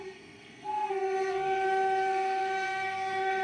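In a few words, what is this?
train horn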